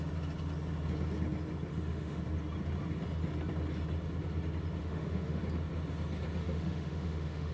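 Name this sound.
bulldozer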